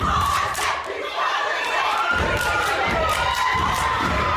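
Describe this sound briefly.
A shouted chant from a step team.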